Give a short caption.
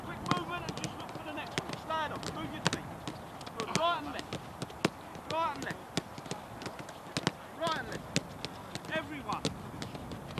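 Footballs being struck back and forth in a passing drill: repeated sharp thuds of boots on balls at irregular intervals, with voices calling across the pitch.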